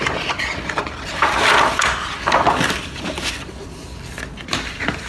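Pages of a large paper picture book being turned and handled: paper rustling with a few soft knocks, loudest about a second and a half to two seconds in.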